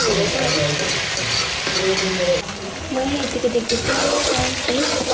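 Chicken pieces and onion sizzling as they are browned in a wok, while a metal spatula stirs and scrapes the pan with irregular clicks and scrapes.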